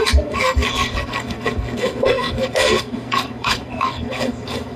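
A small brush scrubbing dirt off carpet cleaner parts in short, quick strokes, about three a second, with one louder stroke near the middle.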